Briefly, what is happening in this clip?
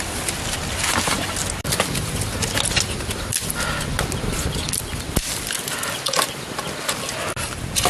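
Dry twigs and sticks snapping and clicking as they are handled and laid on a small wood fire between stones.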